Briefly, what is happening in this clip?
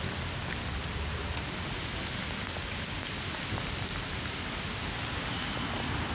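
Steady rain falling, with scattered single drops ticking close by, over a low rumble.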